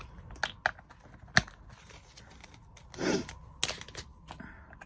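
Small plastic drill containers clicking and a plastic bag of diamond-painting drills rustling as they are handled: several sharp separate clicks, with a brief crinkle about three seconds in.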